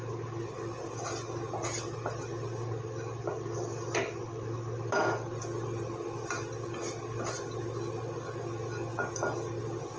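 Kitchen utensils clinking and scraping on a pan and a metal pot as sautéed vegetables are transferred into dosa batter. The clinks are light and scattered, with one sharp, loud clink about five seconds in.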